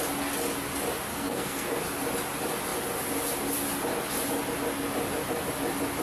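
A steady mechanical noise with a low, steady hum, like a motor running, and a few faint clicks.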